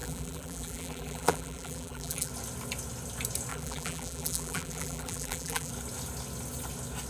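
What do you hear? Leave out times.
Chopsticks clicking now and then against a plate and bowl while someone eats, over a steady faint hiss.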